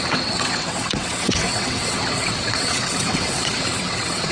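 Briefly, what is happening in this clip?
Campfire being tended with wooden sticks: scattered clicks, knocks and scrapes of wood against stones and burning embers, over the steady rush of a river and a steady high tone.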